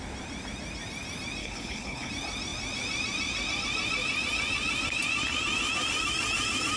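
Siemens Desiro City Class 707 electric train pulling away from the platform. Its traction motors give a whine in several tones that climbs in pitch as it accelerates, over a low rumble from the wheels. The sound grows louder toward the end as the train passes close.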